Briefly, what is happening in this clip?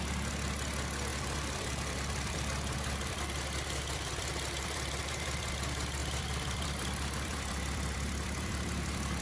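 Audi A7 3.0T's supercharged 3.0-litre V6 idling steadily, heard with the hood open.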